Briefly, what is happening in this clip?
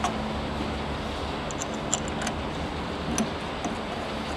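Scattered small metallic clicks and taps as a stainless-steel end plate is handled and fitted onto a piston filler's rotary valve housing, over a steady low hum.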